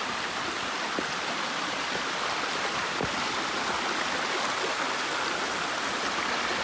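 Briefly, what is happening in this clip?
Steady rushing of water from the Fonias mountain stream and its cascade.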